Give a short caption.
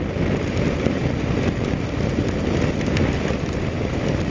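Kawasaki KLR motorcycle's single-cylinder engine running steadily at cruising speed, mixed with wind rushing over the microphone and the noise of tyres on a wet road.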